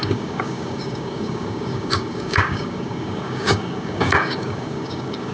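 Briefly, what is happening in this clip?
Kitchen knife slicing a carrot on a wooden cutting board.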